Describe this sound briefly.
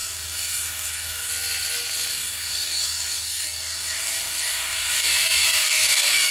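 Table saw (circular saw bench) running under power.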